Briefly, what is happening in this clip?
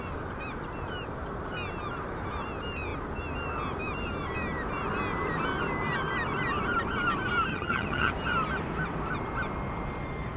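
A large flock of geese honking, heard faintly.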